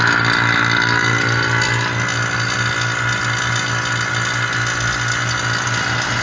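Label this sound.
vacuum pump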